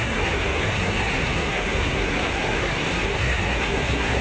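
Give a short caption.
Concrete fountain's heavy streams of water pouring from square concrete outlets and splashing into a pool, a steady unbroken rush.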